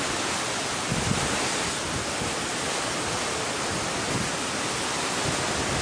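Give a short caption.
Sea water rushing and churning along the hull of a moving cruise ship as a steady wash, with wind buffeting the microphone in irregular low gusts.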